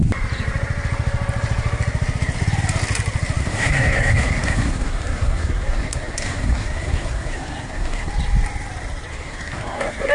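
A small engine running steadily, a fast, even low throb.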